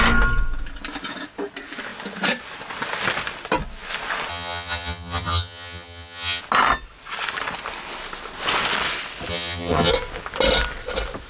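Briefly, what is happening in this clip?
Water poured from a coiled hose spout into a metal cooking pot, among repeated clunks and knocks of gear being handled.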